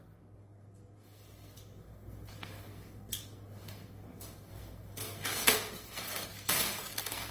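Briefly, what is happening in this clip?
Metal toilet-seat hinge fittings clinking against a ceramic toilet.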